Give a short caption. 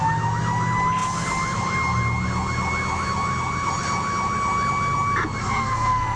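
Fire engine sirens heard from inside the cab while responding.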